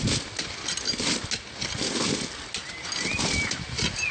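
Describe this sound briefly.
A metal digging tool striking and scraping hard red earth over and over at an uneven pace, with loosened soil and gravel falling.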